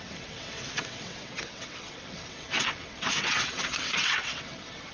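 Paper tags being handled on a craft table: a couple of light clicks, then about a second and a half of dry rustling and scraping near the middle as a tag is moved over a wood-mounted rubber stamp.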